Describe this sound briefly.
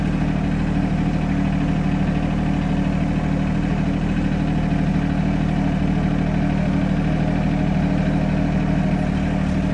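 Diesel engine of a Mahindra compact tractor with front loader running steadily at low revs, heard from the driver's seat.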